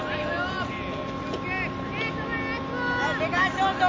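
Young baseball players calling out across the field: several short, drawn-out shouts, one after another, with a steady hum underneath.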